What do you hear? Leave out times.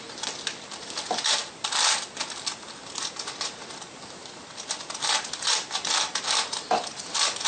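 V-Cube 7 (7x7x7 puzzle cube) being turned by hand: its plastic layers click and clack as they turn.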